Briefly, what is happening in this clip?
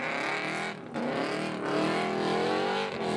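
Off-road prerunner truck engine revving hard, its pitch climbing and dropping back several times.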